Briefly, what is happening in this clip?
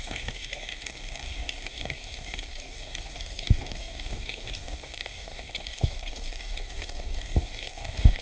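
Underwater reef ambience heard through a camera's waterproof housing: a steady hiss with scattered crackling clicks from snapping shrimp.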